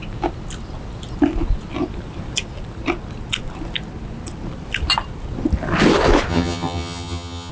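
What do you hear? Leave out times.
Close-up eating sounds: chewing and biting, with sharp clicks and several louder crunches of crisp fried food such as crackers.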